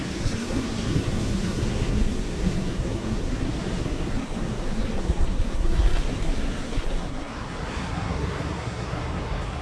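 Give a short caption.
Wind buffeting the microphone in gusts, over a steady wash of surf.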